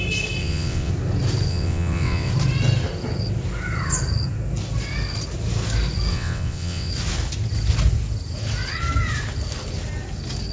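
Outdoor garden ambience. An insect repeats a short high chirp at a steady pace, a little faster than once a second, while birds give a few short rising-and-falling calls. There is also soft rustling of footsteps through leafy ground cover.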